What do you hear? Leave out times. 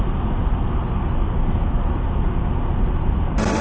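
Steady road and engine noise inside a car driving on a highway, picked up by a dashcam microphone.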